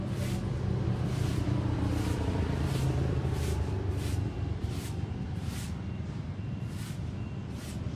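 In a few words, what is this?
broom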